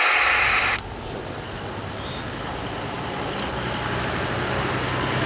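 A loud hiss for about a second, then a vehicle driving: engine hum and road noise, the engine note slowly growing louder.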